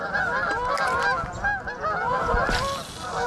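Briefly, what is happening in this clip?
A flock of birds calling over one another in a dense chorus of short, rising-and-falling calls.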